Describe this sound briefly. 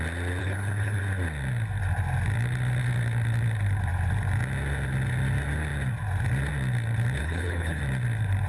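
Superkart's two-stroke engine heard close up from onboard, running at low revs with repeated short throttle blips.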